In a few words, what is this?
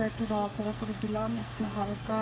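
frying pan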